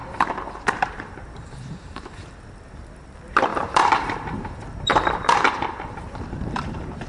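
Frontenis rally: the hard rubber ball is struck by rackets and smacks against the frontón wall. The sharp cracks mostly come in pairs about half a second apart, a few times, with fainter knocks between.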